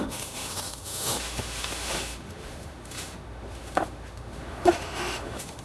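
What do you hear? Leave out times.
Food-prep handling noises.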